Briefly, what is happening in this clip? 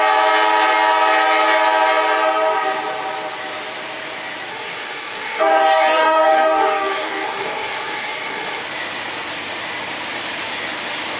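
CSX diesel freight locomotive's multi-note air horn.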